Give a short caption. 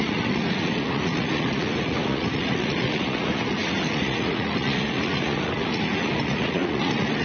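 Goods train of enclosed automobile-carrier wagons running past close by, with a loud, steady noise of steel wheels on the rails.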